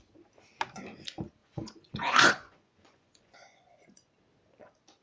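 Someone gulping water from a plastic cup: a run of short swallowing and mouth clicks, with one louder noisy sound about two seconds in.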